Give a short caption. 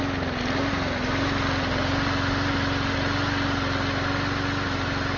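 Westinghouse WGen9500DF generator's single-cylinder engine cranking briefly on its electric starter.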